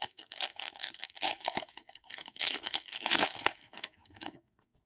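A foil Topps baseball card pack wrapper being torn open and crinkled as the cards are pulled out: a dense, continuous crackle that stops about four and a half seconds in.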